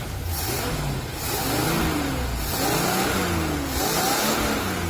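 Carbureted Chevy V8 in a square-body C10 revved by hand at the carburetor throttle linkage: four quick blips, each rising and falling back toward idle, with a hiss at each opening. It runs clean, with no clatter.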